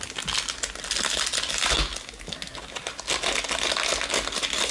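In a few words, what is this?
foil wrapper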